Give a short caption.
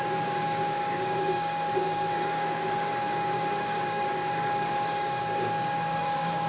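Stepper motors of a CNC router moving its gantry and carriage, with a steady high-pitched whine underneath.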